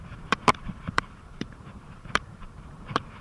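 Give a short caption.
Mountain bike rolling downhill over bumpy turf: a steady low rumble of the tyres, broken by many sharp, irregular knocks and rattles from the bike as it hits the ruts.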